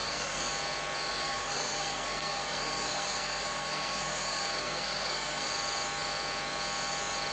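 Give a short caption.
Night insects chirping faintly in steady, evenly repeated pulses at two high pitches, over a steady electrical hum.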